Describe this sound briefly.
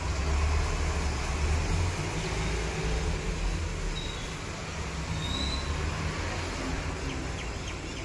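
Steady rain falling outdoors, an even hiss over a low wavering rumble, with a few faint short chirps.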